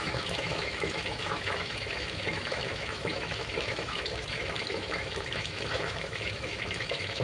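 Whole mujair tilapia deep-frying in hot oil in a wok: a steady sizzle full of fine crackles and spits.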